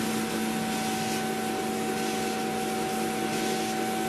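Chinese laser cutter raster-engraving a grayscale picture: a steady machine whine, a low hum with higher tones over it, on top of a steady hiss.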